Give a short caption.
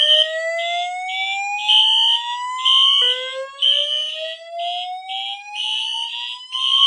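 Fire alarm notification appliances sounding together in alarm.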